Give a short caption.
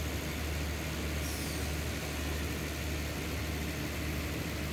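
Steady low drone of the express train's diesel engine running.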